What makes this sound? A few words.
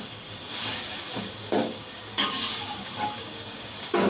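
wok stirring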